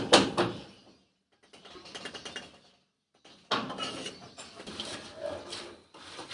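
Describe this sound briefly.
Trowel work on hollow clay bricks and mortar: short bursts of rapid taps and scrapes as mortar is spread and bricks are set, with quiet gaps between.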